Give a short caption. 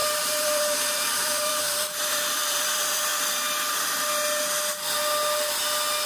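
CNC wood router spindle running at speed while its bit carves a relief pattern into a wooden board: a steady whine over the hiss of the cutting.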